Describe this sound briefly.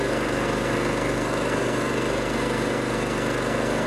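Hatlapa V150 reciprocating ship's air compressor, rated 30 bar and driven by a 30 kW electric motor at 1800 rpm, running steadily under pressure.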